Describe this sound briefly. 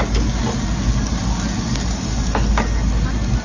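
Pork belly and beef sizzling over flame on a yakiniku tabletop grill, a steady hiss over a constant low hum. Several sharp metallic clicks break through, the metal tongs knocking against the grill.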